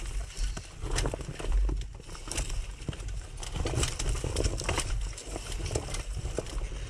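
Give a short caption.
Dirt bike rolling slowly down a loose rocky trail: tyres crunching and knocking over stones and the bike rattling, irregular clacks over a low rumble.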